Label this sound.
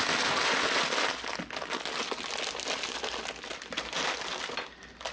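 plastic bag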